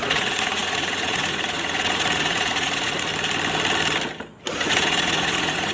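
Sectioned TB43 two-stroke brush-cutter engine being turned over with its piston running up and down in the cut-open cylinder. It makes a fast, rattling mechanical clatter that stops for a moment about four seconds in, then starts again.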